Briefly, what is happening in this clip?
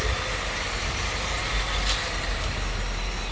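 A car running in a car park, a steady low rumble with outdoor noise over it and a thump just after it starts.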